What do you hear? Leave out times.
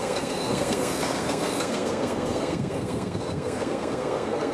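Chicago 'L' elevated train running along curved track, with a steady running noise.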